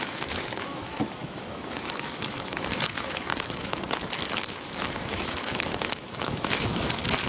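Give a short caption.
Rainstorm: heavy rain and gusting wind, with storm waves from the lake surging and splashing against the embankment and its railing.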